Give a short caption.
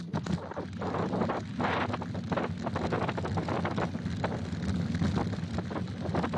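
Mountain bike ridden over a rough dirt road, heard from a phone mounted on the bike: a steady rumble with constant rattling knocks from the bumps, and wind buffeting the microphone.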